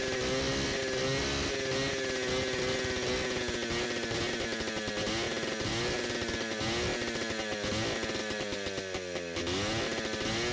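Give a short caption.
WSK 125 single-cylinder two-stroke motorcycle engine running on a McCulloch chainsaw ignition, on its first trial run.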